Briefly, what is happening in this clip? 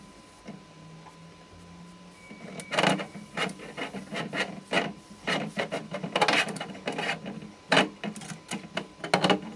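Irregular clicks, taps and knocks of a metal gas mask canister and its lid being handled on a steel workbench.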